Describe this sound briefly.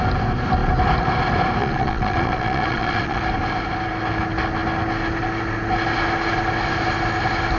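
Motorcycle engine running steadily at cruising speed, its pitch drifting slowly up and down, with wind rushing over the bike's windscreen.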